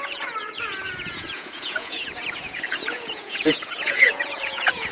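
A flock of chickens clucking and squawking, many birds calling at once as they crowd after a sack of corn.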